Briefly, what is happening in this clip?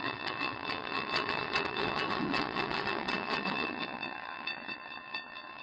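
Small 15-inch gauge steam locomotive running.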